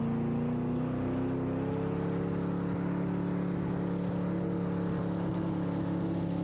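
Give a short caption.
1975 C3 Corvette's V8 engine in a burnout: a low rumble.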